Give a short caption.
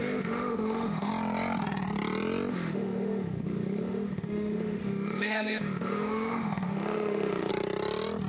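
Small motorcycle engine running and revving continuously while the rider holds a wheelie, its pitch wavering with the throttle. Voices are mixed in.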